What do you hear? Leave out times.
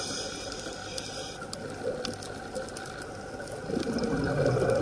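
Scuba diver breathing through a regulator underwater.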